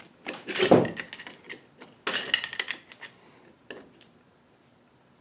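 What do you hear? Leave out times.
Metal clicking and scraping as a steel pry tool works at the cage of a chewed-up pinion bearing on a rear-axle pinion gear, breaking the cage so the rollers come loose.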